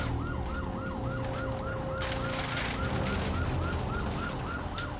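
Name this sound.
siren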